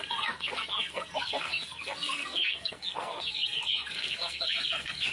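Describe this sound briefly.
A flock of native chickens clucking and calling, with a constant high chatter of many small calls and louder single calls scattered through.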